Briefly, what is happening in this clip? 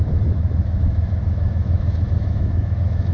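Diesel-electric freight locomotives running, their engines giving a steady low drone with a rumble underneath as the units move slowly along the track.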